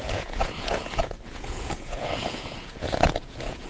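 Scattered small clicks, knocks and rustles of hands handling plastic door-mirror parts, with a sharper knock about a second in and a louder one near three seconds in.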